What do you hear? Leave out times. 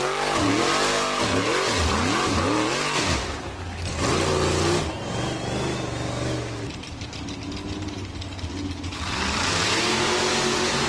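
Unlimited-class Formula Offroad buggy's engine revving hard in rapid rises and falls as it climbs a steep sand slope.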